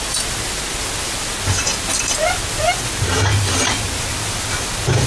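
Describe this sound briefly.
Small sheet-steel repair patch being handled against a bench vise and angle-iron folder.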